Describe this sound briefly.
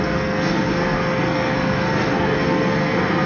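ENERPAT VB30S vertical baler's hydraulic power unit running steadily: an even machine hum with a constant tone.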